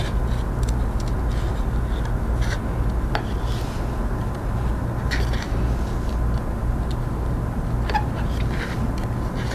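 Small craft scissors snipping through patterned paper in short, irregular cuts while fussy-cutting around printed flowers along a border strip. The snips are faint, over a steady low hum.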